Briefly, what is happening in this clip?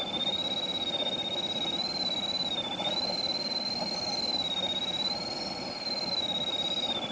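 Steady rush of airflow inside a glider cockpit in flight, with a thin high-pitched whistle that slowly wavers up and down in pitch throughout.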